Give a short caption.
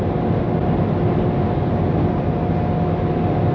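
Scania P410 truck's diesel engine running steadily at cruise, heard inside the cab with tyre and road noise and a thin steady whine over the drone.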